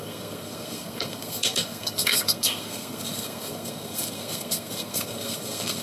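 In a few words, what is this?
plastic cup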